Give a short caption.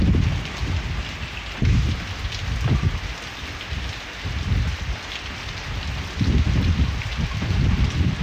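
Steady rain falling.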